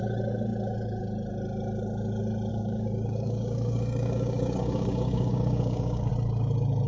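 Elephant rumbling: one long, low, steady call that holds its pitch throughout, a little louder toward the end.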